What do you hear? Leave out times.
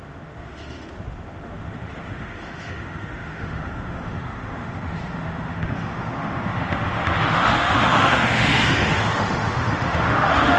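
Cars passing on a two-lane highway.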